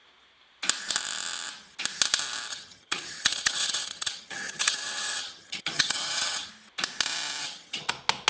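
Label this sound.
welder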